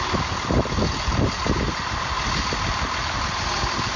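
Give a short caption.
Diesel multiple-unit trains running at a station platform: a steady idling engine hum with a low rumble, broken by irregular low thumps.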